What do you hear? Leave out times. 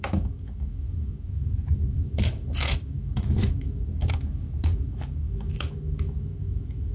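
Lego plastic pieces being handled and pressed together: scattered sharp, irregular clicks and light clatter.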